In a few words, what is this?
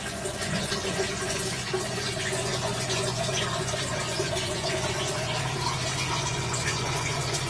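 water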